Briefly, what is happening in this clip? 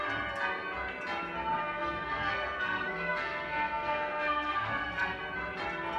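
A 20 cwt ring of eight church bells being change rung, heard from the ringing chamber below: a continuous, even stream of overlapping bell strokes.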